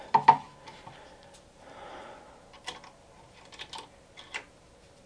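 Light bar's metal bracket and T-nuts clicking and tapping against the aluminium frame extrusion as they are fed into its channel. A sharper pair of clicks comes about half a second in, then scattered lighter taps.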